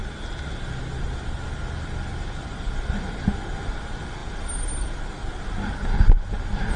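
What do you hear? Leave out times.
Street traffic running steadily.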